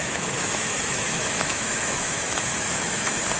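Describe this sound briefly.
Steady rain ambience: an even hiss with a constant high-pitched band on top and a few faint ticks.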